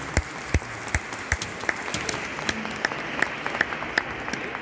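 Spectators' hand claps at the rinkside, a close clapper keeping an even beat of about two or three claps a second over a wash of scattered applause, welcoming a figure skater onto the ice before her programme starts.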